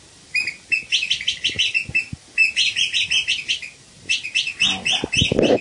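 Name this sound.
squeaky toy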